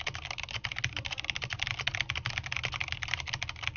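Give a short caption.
Fast, continuous touch-typing at about 130 words a minute on a custom-built 60% mechanical keyboard with black switches and pudding keycaps: a dense, unbroken stream of key clacks over a steady low hum.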